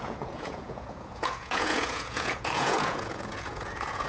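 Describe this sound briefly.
Skateboard wheels rolling over stone paving and concrete, with the wooden deck cracking and clacking sharply on tricks and slapping down on landings a number of times.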